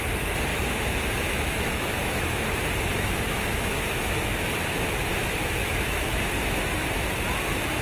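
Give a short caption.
Heavy streams of water pouring from a concrete fountain's square outlets and splashing into the pool below, a steady rush that does not change.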